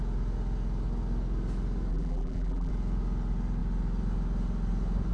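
Engine of heavy road-construction machinery at an asphalt-laying job, running steadily at a constant pitch with a low, even hum.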